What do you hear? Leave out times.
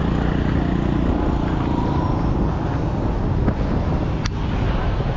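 Steady city street traffic noise from passing vehicles.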